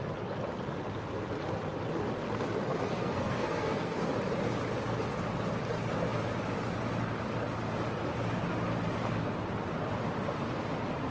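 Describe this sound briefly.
River water lapping.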